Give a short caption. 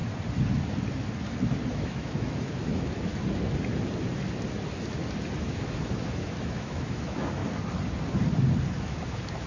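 Heavy rain falling steadily, with low rumbles of thunder rolling underneath.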